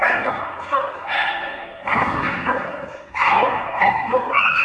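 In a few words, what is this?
dog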